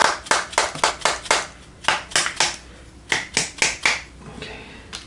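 Hammer tapping rapidly on the metal body of a seized electric fuel pump, about four sharp strikes a second in three short runs, to jar the frozen motor loose.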